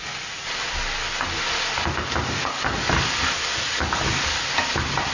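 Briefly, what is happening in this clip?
Sliced mushrooms sizzling over high heat in a little leftover oil in a nonstick frying pan as they are stir-fried, with a wooden spatula scraping and tapping against the pan in clusters of quick clicks.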